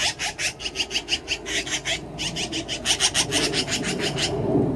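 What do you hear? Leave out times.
Black-billed magpies chattering.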